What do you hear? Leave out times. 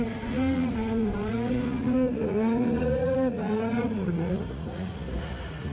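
Snowmobile engine under hard throttle.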